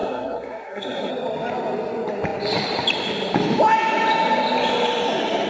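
Badminton rackets striking a shuttlecock: a few sharp hits during a rally, ringing out in a large hall over players' voices.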